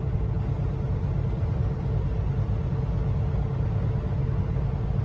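Semi truck cab noise while cruising: the diesel engine's steady low rumble and tyre and road noise, with a faint constant tone above the rumble.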